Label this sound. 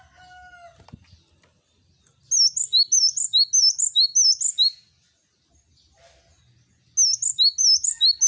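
cinereous tit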